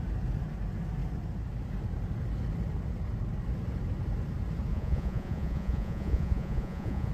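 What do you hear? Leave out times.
Steady low tyre and road rumble of a car driving at highway speed, heard inside the cabin.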